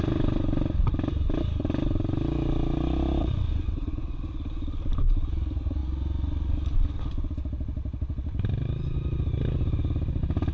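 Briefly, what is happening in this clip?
Single-cylinder four-stroke engine of a Honda Tornado dirt bike bored out to 293 cc, revving in surges under load on a steep climb.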